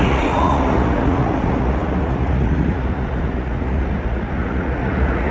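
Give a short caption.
Road traffic on a multi-lane city street: a steady wash of engine and tyre noise that swells now and then as vehicles pass.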